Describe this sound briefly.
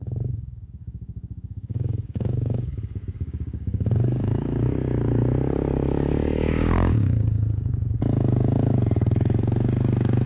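Dirt bike engine running and revving as it is ridden, with the sound changing abruptly several times.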